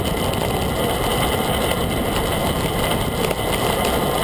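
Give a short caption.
Steady rush of wind over a handlebar-mounted action camera on a fast road-bike descent, mixed with road rumble from the tyres on asphalt.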